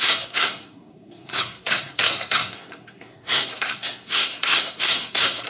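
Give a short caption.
Lemon rind being grated on a stainless steel box grater.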